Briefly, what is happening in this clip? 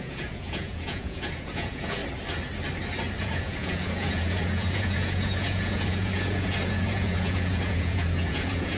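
A machine running steadily.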